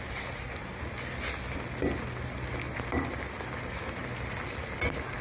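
Maggi noodles simmering in a wok with a steady hiss. A metal ladle knocks sharply against the side of the pan three times while the noodles are stirred and sauce is spooned over the egg.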